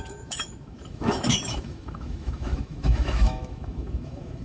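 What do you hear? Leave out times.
Metal clanks and clinks from a propeller puller being handled against a boat propeller and shaft.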